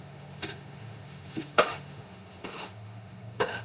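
Steel shovel scooping black moulding sand, scraping and knocking on the concrete floor: about five sharp metallic strikes roughly a second apart, the loudest near the middle, over a low steady hum.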